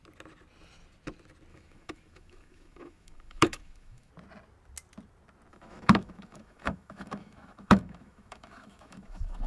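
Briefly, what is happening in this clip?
Plastic wheel-arch liner and its push clips being pried and pulled by hand: scattered sharp clicks and knocks with light rustling, about five of them much louder than the rest.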